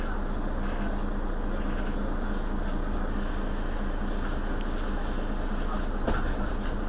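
Mercedes-Benz Citaro Facelift city bus standing at a stop with its rear engine idling in a steady low hum. A brief sharp, loud noise comes about five and a half seconds in, followed by a second of uneven louder noise.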